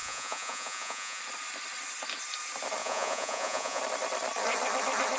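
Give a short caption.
Handheld electric mixer running steadily with a high motor whine, its beaters whisking sponge-cake batter of beaten eggs and sugar as flour is added.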